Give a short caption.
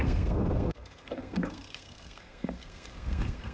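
Wind rushing over a small camera microphone, mixed with rattle and tyre noise from a mountain bike being ridden on dirt and sand.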